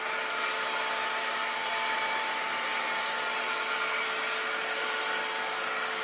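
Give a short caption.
Titan T1400 canister vacuum cleaner running steadily: an even rush of air with a steady motor whine over it.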